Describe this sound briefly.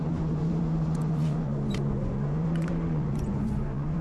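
Kawasaki jet ski engine running at speed, holding a steady note.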